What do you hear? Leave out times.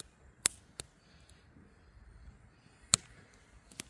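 Small wood kindling fire crackling.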